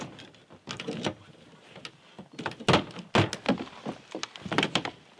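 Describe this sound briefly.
Plastic storage crates being shifted and set down on a metal roof rack, with repeated irregular knocks and thuds.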